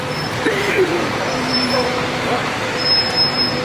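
Diesel engine of a Mercedes-Benz coach running steadily at the kerb, a continuous engine rumble and hum.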